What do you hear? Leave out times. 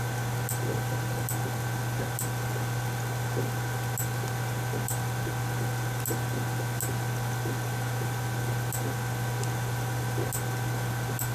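Computer mouse clicking: about fourteen short single clicks at uneven intervals over a steady low electrical hum.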